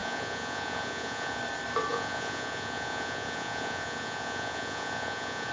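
Tilt-head stand mixer running steadily at medium-low speed, a smooth motor whir with a thin high whine, as it beats a thick tart filling.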